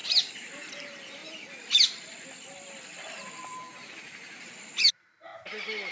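A bird gives three short, sharp, high calls, spread over about five seconds, above a faint outdoor background; the sound drops out briefly near the end.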